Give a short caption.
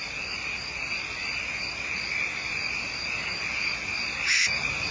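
Steady high chirping of night insects throughout.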